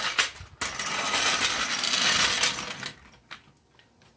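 Steel floor jack being rolled across a concrete driveway by its handle: a loud metallic rattle from its wheels in two pushes, dying away about two and a half seconds in, followed by a few faint clicks.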